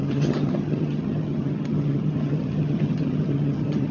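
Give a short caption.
Cabin noise inside a moving highway bus: a steady rumble of engine and road.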